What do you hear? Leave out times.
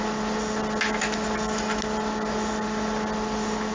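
Steady electrical hum, with a few faint clicks and rustles from handling a small wire plug and the quadcopter frame.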